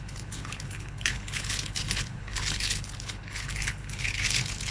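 Thin clear plastic bag crinkling in a run of irregular short rustles as a remote control is handled and worked out of it by hand.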